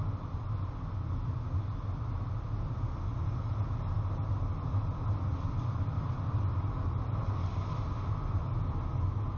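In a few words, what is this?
car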